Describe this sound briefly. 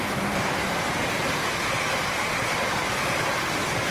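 A South Western Railway Class 455 electric unit running past and fading away.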